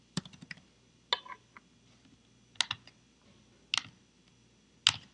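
Computer keyboard keystrokes and mouse clicks: a short run of taps near the start, then single sharp clicks about a second apart.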